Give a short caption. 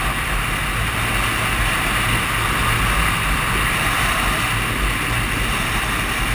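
Wind noise buffeting a helmet-mounted camera on a Suzuki Katana 750 motorcycle, with the bike's inline-four engine running steadily underneath at cruising speed.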